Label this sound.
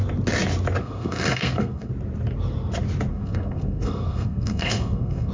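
knife chopping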